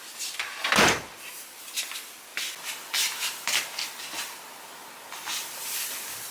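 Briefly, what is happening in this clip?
Household handling noises.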